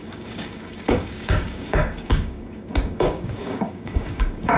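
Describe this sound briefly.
Scattered clicks, taps and clinks of kitchen work at a stone countertop, where rolled dough is being cut into strips with a pastry wheel.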